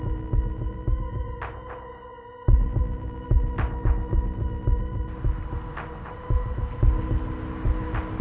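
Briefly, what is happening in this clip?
Low, irregular throbbing thumps like a heartbeat, under a steady hum, with a few faint clicks.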